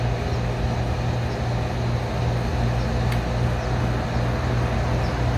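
Steady low machine hum holding one pitch, with a single faint click about three seconds in.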